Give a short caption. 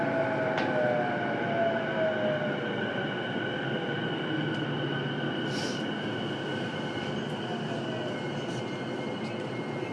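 An electric train slowing to a stop.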